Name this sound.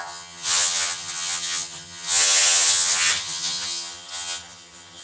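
serval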